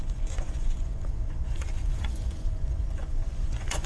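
Clear plastic air baffle of a Supermicro CSE-836 server chassis being set down over the CPUs and memory, with a few light plastic taps and one sharp click near the end as it is pressed into place. A steady low hum runs underneath.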